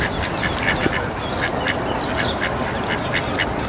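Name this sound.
duck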